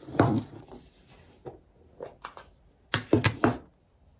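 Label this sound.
hand cream tub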